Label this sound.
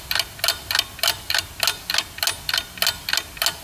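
ticking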